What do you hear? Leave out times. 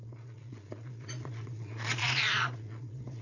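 A conure moving about inside a rolled-up foam mat.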